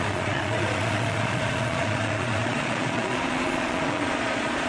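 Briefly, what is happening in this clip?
Automatic vertical form-fill-seal powder packing machine with auger filler running: a steady mechanical hum with strong low motor tones.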